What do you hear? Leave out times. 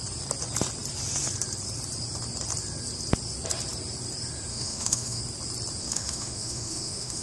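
Steady high-pitched insect chorus, with irregular light clicks and rattles of in-shell peanuts being shifted about in a plastic bowl by feeding chipmunks.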